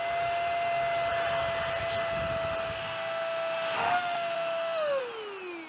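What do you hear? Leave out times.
Enigma bagless vacuum cleaner's motor running at full suction with a steady high whine, its filter freshly cleaned.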